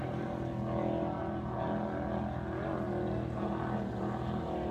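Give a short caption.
Distant racing powerboats' engines droning steadily, the pitch wavering slightly.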